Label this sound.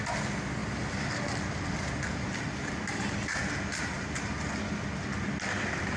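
electric train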